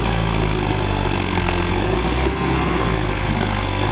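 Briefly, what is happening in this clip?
Sonalika DI 750 III tractor's diesel engine running steadily as it pulls a loaded trolley through soft, muddy ground.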